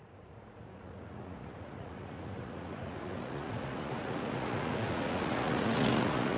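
Motorcycle engine running with a rush of air, growing steadily louder over several seconds and loudest about five and a half seconds in.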